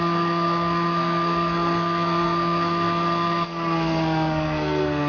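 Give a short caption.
Home-built Bedini pulse motor, a magnet rotor on a hard-drive bearing driven by a pulsed coil, running with a steady high hum rich in overtones.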